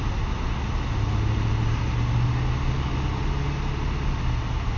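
Low, steady hum of a vehicle engine running, growing slightly louder about a second in and easing off near the end.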